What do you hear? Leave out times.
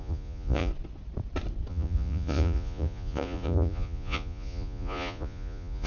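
Footsteps on stony, gravelly ground.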